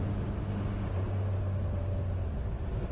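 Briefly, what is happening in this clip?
Yamaha inline-four motorcycle engine running under way. Its pitch holds steady.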